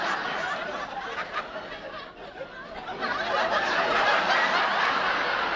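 Studio audience laughing, falling off between one and three seconds in and rising again about three seconds in.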